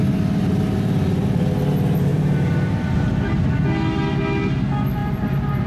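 Motorcycle engines running as the bikes pass close by. From about three and a half seconds in, a vehicle horn sounds steady tones over the engine noise.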